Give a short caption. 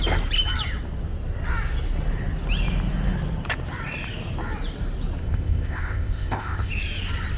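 Several birds calling and chirping together, with quick trills of short repeated notes, over a steady low rumble of outdoor background noise.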